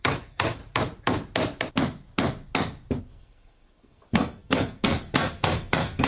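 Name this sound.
hammer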